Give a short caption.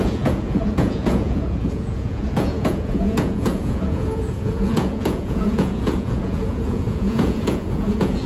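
Osaka Metro Midosuji Line ten-car train running past the platform. A steady rumble runs under its wheels clacking over rail joints in irregular clusters of clicks.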